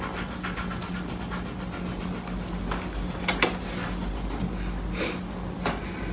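Ginger kitten moving about on a computer keyboard while being stroked: faint scattered clicks and rustles, with a pair of sharp key clicks about three and a half seconds in, over a steady low hum.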